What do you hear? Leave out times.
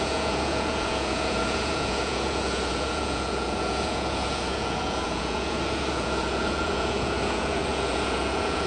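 Boeing 777-200 airliner's jet engine noise during pushback.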